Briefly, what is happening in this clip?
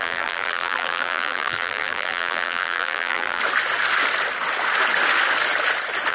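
Water rushing and splashing along the bow of a wooden Canoa do Tejo sailing boat as it cuts through the river, heard close to the waterline.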